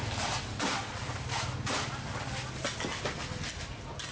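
Busy street-market sounds: a low engine hum that fades in the first second, with irregular clacks and knocks.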